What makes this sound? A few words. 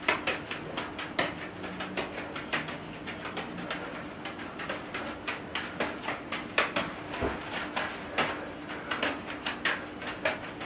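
juggling balls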